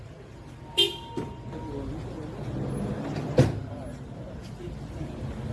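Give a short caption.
Background voices and vehicle noise.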